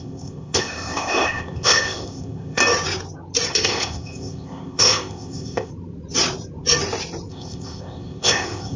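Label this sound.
stirring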